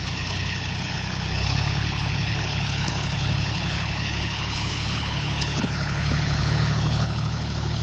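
John Deere 5055 tractor's diesel engine running steadily under load, its note stepping up and getting louder about one and a half seconds in.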